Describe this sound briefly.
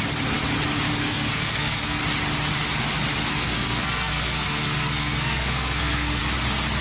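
High-pressure water jets of a touchless truck wash hissing steadily as they spray over a tanker truck, with a low mechanical hum underneath.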